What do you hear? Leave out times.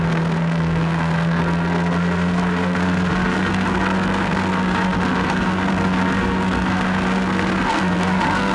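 All-terrain vehicle engine running at a steady pitch while under way.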